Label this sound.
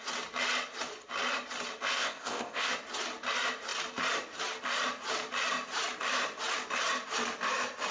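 handsaw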